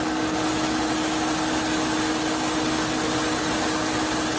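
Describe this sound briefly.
Shop vacuum drawing air through a dust-extraction nozzle beside a running drill press fitted with a plug cutter: a steady rush of air with a constant hum, unchanging throughout.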